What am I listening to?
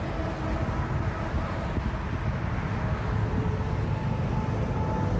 Sound effects > Vehicles
Sun Dec 21 2025 (3)
car, highway, road